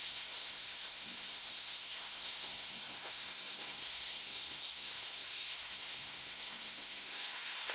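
Tomato paste and ginger-garlic paste sizzling loudly in hot oil in a kadai. It is a steady hiss that eases slightly near the end.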